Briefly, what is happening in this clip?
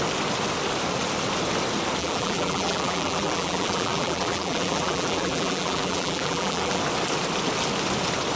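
Steady rain falling: an even hiss of many drops that keeps up without a break.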